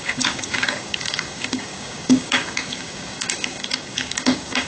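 Small Lego bricks clicking as they are pressed together and handled on a wooden tabletop: about a dozen irregular, sharp little clicks and taps.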